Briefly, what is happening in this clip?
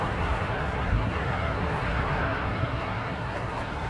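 Airbus A320 rolling out after touchdown, its IAE V2500 turbofans running with a faint whine that slowly falls in pitch, over a steady rush of jet noise. Wind buffets the microphone with low rumbling gusts.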